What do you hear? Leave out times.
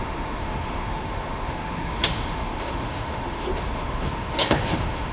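Hand tools knocking and clinking on engine parts during turbo removal.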